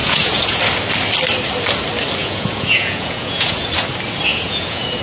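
Leaves and twigs rustling, with sharp snaps and clicks, as fruit is picked by hand among the branches of a tree. A bird chirps briefly a few times about halfway through.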